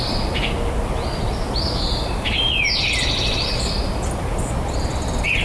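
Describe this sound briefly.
Dawn chorus of songbirds: several birds repeating short high chirps and quick down-slurred notes, over a steady low background rumble.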